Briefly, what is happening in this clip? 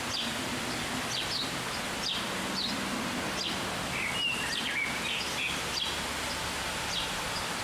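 Small birds chirping and singing in irregular short calls over a steady outdoor background hiss.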